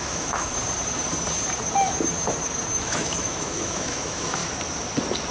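Steady high-pitched insect drone in forest, with scattered short clicks and ticks over it.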